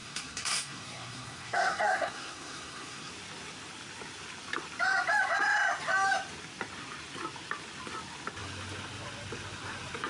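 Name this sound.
rooster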